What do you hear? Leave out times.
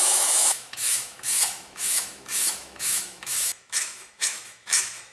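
Wooden ash knife handle being shaped.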